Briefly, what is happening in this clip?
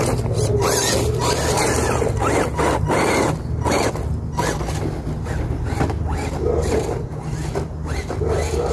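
CR12 Ford RC crawler truck driving over a dirt mound. Its small electric motor and gears whine while the tyres scrape and crunch through dirt and pine needles.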